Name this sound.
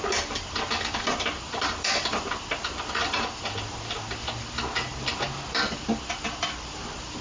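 stringing machine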